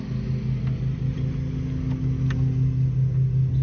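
An engine running steadily, a low hum pulsing at an even rate, with a faint click about two and a half seconds in.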